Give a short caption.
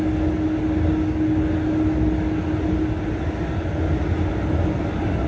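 Inside a passenger train carriage running at speed: a steady rumble from the train in motion with a constant low hum.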